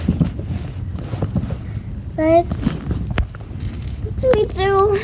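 A child's voice making two short wordless sounds, one about two seconds in and one near the end, with two sharp clicks in the quiet between them.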